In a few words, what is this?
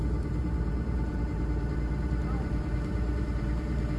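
combine harvester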